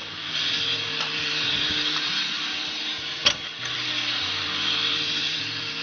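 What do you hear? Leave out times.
Countertop blender motor running steadily, blending passion fruit pulp with coconut water into a thin juice.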